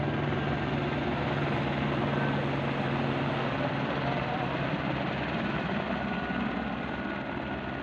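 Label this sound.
helicopter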